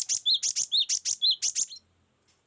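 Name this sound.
tit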